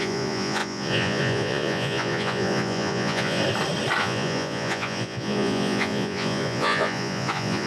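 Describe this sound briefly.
Single-burner camping gas stove burning at a strong flame with a steady hiss.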